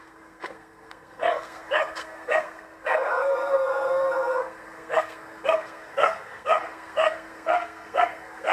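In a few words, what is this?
dog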